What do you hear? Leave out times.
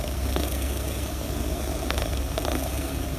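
A British Longhair kitten purring softly and steadily while being stroked as it sleeps.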